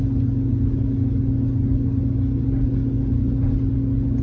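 Steady low hum of room background, with a few faint small clicks from tiny plastic coupler parts being handled.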